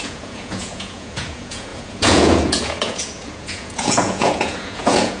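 A metal spoon knocking against an aluminium soup pot: one loud clank about two and a half seconds in, then a few lighter taps near the end.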